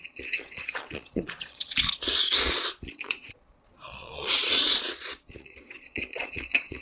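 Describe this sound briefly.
Close-miked eating sounds.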